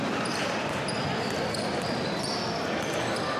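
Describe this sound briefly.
Sound of a youth basketball game in a gym: a basketball bouncing on the hardwood court amid indistinct voices of players and spectators echoing in the large hall.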